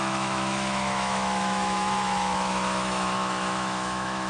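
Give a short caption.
Supercharged mini-modified pulling tractor engine at full throttle, held at steady high revs while it drags a weight-transfer sled.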